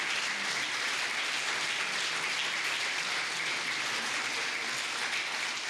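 Audience applauding steadily: many people clapping at once, with no break in the sound.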